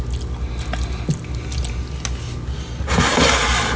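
Hands squishing and rubbing raw alligator meat in a wet soy marinade on a plate, with faint small squelches and clicks over a low hum. About two and a half seconds in comes a louder rushing, scraping noise lasting under a second.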